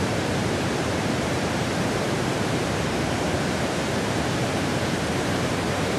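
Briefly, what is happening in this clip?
Broad, low waterfall pouring over a long rock ledge into a river, running at somewhat low flow: a steady, even rush of falling water that does not change.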